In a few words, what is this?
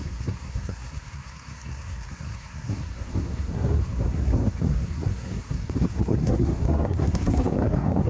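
tractor engine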